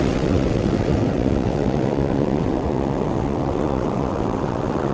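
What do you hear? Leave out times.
Pacific Ocean surf.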